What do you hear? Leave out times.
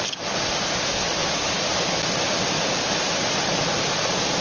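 Steady rush of a small river pouring over a weir into a churning pool. The rush is broken by five brief dropouts.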